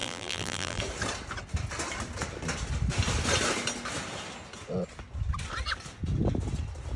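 Wild hog piglets shut in a wire-mesh cage trap, their hooves scrabbling and rattling the wire floor and sides in quick clattering knocks, with a couple of short squeals a little after halfway.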